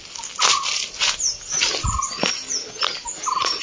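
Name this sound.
footsteps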